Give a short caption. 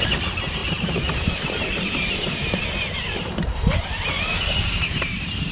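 Electric motor and gear drivetrain of a 1/5-scale RC crawler whining as it creeps over dirt, the whine dipping and rising with the throttle. Wind rumbles on the microphone underneath.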